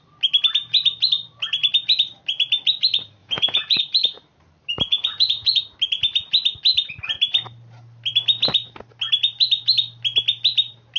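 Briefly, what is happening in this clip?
Aviary songbird singing.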